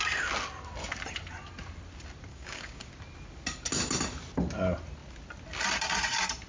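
Metal parts clinking and rattling in two short clusters, about four and six seconds in, with a single click near the end.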